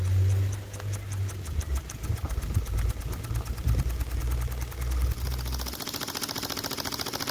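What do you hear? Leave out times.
Small homemade live steam engine running.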